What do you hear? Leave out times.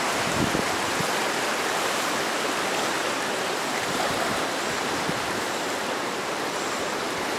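Fast-flowing river rushing through a narrow rock channel over rapids: a steady, even rush of whitewater.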